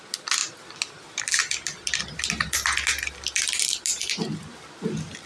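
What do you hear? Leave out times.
Hands handling a Kinder Joy toy capsule and its small wrapped parts.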